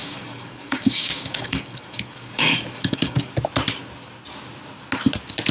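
Typing on a computer keyboard: irregular bursts of keystroke clicks with short pauses, broken by a few brief rushes of hiss.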